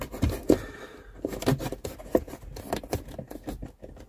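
Scattered light plastic clicks, knocks and scrapes, irregularly spaced, as a hand works the unbolted passenger-side blend door actuator loose from behind a 2010 Chevy Impala's glove box.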